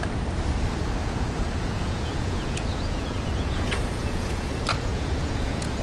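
Spinning rod and Shimano Stradic CI4+ reel being handled for a cast: a few sharp clicks, the loudest about five seconds in, over steady low outdoor background noise, with a few faint chirps in the middle.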